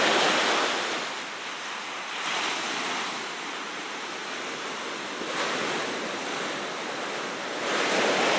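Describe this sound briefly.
Ocean surf.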